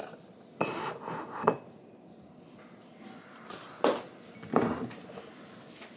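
Ceramic mug and paper cartons handled on a kitchen counter while café au lait and milk are poured into the mug: a handful of short knocks and clinks as the mug and cartons are set down and picked up, with a quieter stretch in the middle.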